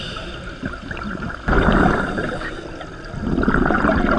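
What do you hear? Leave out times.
Scuba regulator breathing, heard underwater: exhaled air bubbling out in about four loud rumbling bursts.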